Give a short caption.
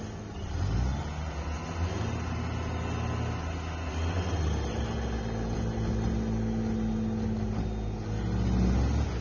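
Dump truck's diesel engine revving up and down repeatedly while it drives the hydraulic hoist that tips the bed and dumps its load of soil.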